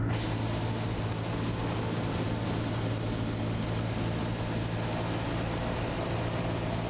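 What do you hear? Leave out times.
Cessna 172S's four-cylinder Lycoming IO-360 engine and propeller, running steadily with a deep drone, heard from inside the cockpit.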